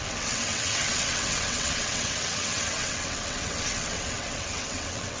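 Chicken feet frying in a stainless steel wok on a gas stove: a steady, even sizzling hiss.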